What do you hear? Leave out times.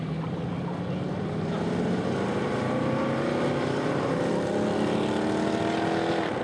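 Two hot rods accelerating hard off the drag strip start line, their engines rising steadily in pitch as they pull away down the track.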